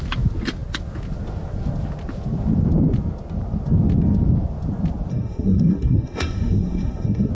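Golf iron, most likely a seven iron, striking a golf ball once with a single sharp crack about six seconds in, against a low rumble of wind on the microphone that swells and fades, with a few faint ticks near the start.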